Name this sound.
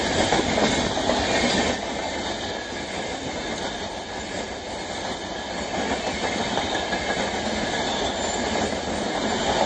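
passenger train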